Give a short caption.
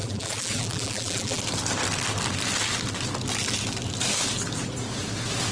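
Clear plastic wrapper of a honey bun crinkling as it is peeled off by hand.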